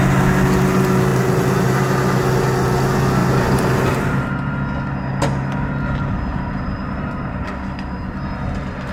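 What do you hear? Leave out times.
Tractor diesel engine running steadily under load while a mounder digs.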